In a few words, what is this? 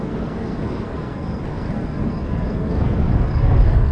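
wind noise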